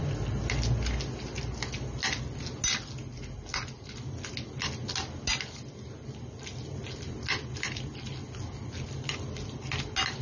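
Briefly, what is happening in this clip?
A metal spoon mashing soft tofu in a glass bowl, with irregular sharp clinks and scrapes as it strikes the bowl, over a low steady hum.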